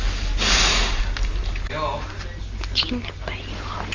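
Newborn puppies nursing, heard faintly: a short breathy snuffle, then a few high, wavering squeaks and whimpers.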